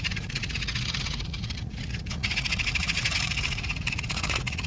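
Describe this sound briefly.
Metal scraper blade drawn repeatedly along a wooden Lee Enfield stock piece, scraping off cosmoline that steaming has drawn to the surface of the wood. It goes in runs of short, rasping strokes with brief pauses between.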